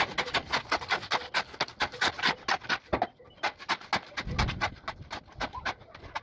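Steel shovel scraping across concrete and turning over dry cement and crushed stone being hand-mixed: a fast run of gritty scrapes, with a short break a little past three seconds in and a dull thud soon after.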